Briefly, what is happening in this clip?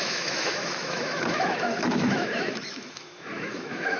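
Axial SCX6 1/6-scale RC rock crawler climbing over dry leaves and rocks: the electric motor and drivetrain gears whine, wavering with the throttle, under crunching leaves and clicks of tyres and chassis on stone.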